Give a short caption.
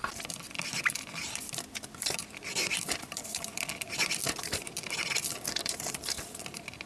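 Cardstock pages being scored and folded in half, with a bone folder rubbed along the creases: an uneven run of paper rustles, scrapes and light taps.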